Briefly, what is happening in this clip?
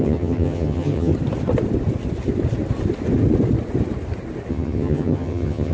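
Wind buffeting the microphone at the seashore.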